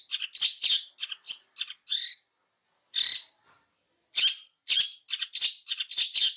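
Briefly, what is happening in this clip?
Small songbird singing.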